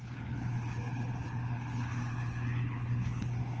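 Combine harvester's engine running steadily while it harvests wheat, a continuous low droning hum with a hiss above it.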